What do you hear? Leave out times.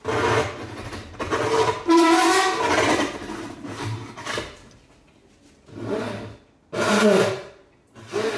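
ECE 700 mm wooden frame saw with a fine-toothed Japanese universal turbo cut blade rip-sawing a board, each stroke a rasping burst.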